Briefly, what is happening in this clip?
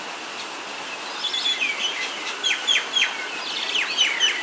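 Birds chirping in the trees over a steady hiss and a faint steady high tone.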